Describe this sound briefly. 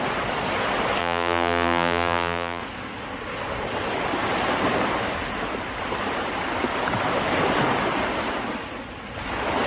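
Ocean waves breaking and washing back.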